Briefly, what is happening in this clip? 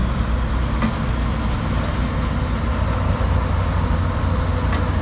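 Colas Rail Freight Class 70 diesel locomotive, with its GE PowerHaul V16 engine, running past slowly as a steady low drone, hauling engineering wagons whose wheels give scattered clicks.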